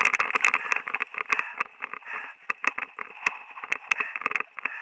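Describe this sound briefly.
Mountain bike riding fast down a dirt singletrack trail: a steady rushing noise with constant small clicks and rattles as the bike and the camera on it are jolted over the trail.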